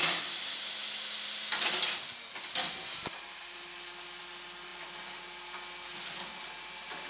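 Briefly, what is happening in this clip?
Ford Trucks garbage truck with a Hidro-mak rear-loader body running steadily.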